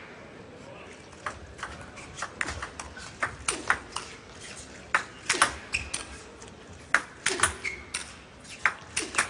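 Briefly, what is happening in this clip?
Table tennis rally.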